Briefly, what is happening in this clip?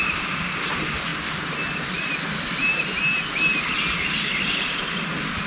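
Outdoor countryside ambience: several birds calling and chirping on and off, with short repeated notes, trills and quick sweeping calls, over a steady high insect drone.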